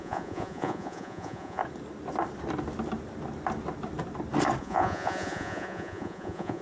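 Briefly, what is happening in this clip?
Hands working inside the plastic hull of a Traxxas Blast RC boat to pull out its battery pack: scattered plastic clicks, taps and rustling of wires.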